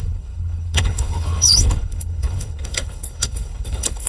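Steady low hum of a car's engine idling, heard inside the cabin, with scattered small clicks of food and utensils being handled and a short high squeak a little under two seconds in.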